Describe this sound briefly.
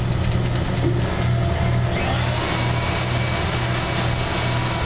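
CNC-converted Jet JMD-15 mill/drill running, its spindle driving an end mill through a brake rotor to cut a slot, with a loud steady low hum that pulses rapidly.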